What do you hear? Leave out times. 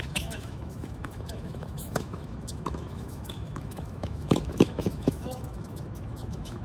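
Tennis balls struck by racquets and bouncing on a hard court: scattered sharp pops in short clusters over several points, with a steady low background rumble.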